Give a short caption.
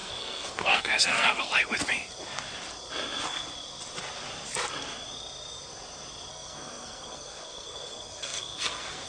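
Footsteps on a forest floor at a slow, regular pace.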